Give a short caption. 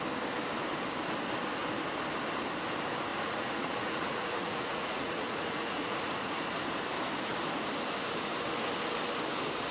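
Airbus A319 airliner on approach to land: a steady, loud rush of jet engine and airflow noise with a faint constant hum.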